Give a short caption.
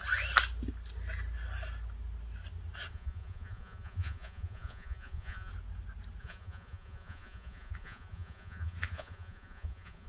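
550 nylon paracord being pulled and worked through a knot by hand: faint rustling and sliding of the cord with scattered soft ticks.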